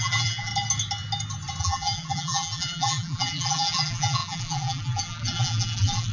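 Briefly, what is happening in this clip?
Many cowbells on grazing Maasai cattle clanking continuously and unevenly, several bells of different pitches overlapping. A low hum runs underneath, swelling at times.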